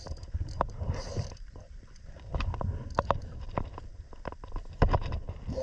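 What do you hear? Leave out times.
Wind buffeting the microphone and water against a kayak's hull.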